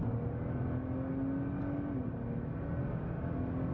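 Nissan GT-R R35's twin-turbo V6 and road noise heard from inside the cabin at highway speed: a steady droning note over loud road rush, dipping briefly about two seconds in.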